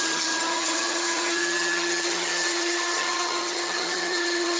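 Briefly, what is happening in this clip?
Oreck XL Pro Plus upright vacuum cleaner running, a steady motor hum.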